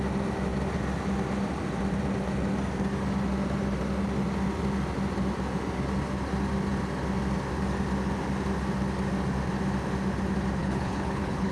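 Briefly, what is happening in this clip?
Caterpillar D6 bulldozer's Cat 3306 six-cylinder diesel engine running steadily.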